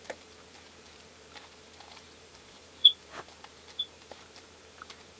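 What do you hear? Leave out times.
Kitchen handling noises in three main clusters: crinkling of wonton wrappers and clinks and scrapes of a metal spoon against a stainless steel bowl and a metal muffin tin, over a faint steady hum.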